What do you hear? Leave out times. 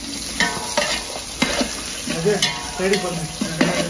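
Food sizzling in a cooking pot while a metal ladle stirs it, with several sharp clanks of the ladle against the pot's side that ring briefly.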